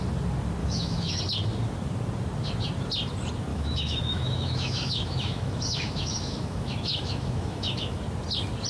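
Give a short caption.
Songbirds chirping.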